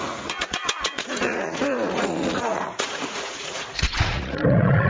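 Water poured onto a burnt computer, with crackling and clattering. A hard hit about four seconds in is followed by loud, low vocal sounds.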